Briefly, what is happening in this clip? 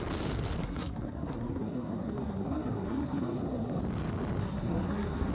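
Wind buffeting the microphone of a moving motorbike at road speed, over a steady low drone of engine and tyres on asphalt.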